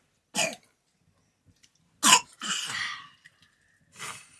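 A person coughing several times in short, harsh bursts, the loudest about two seconds in, followed by a longer rasping cough.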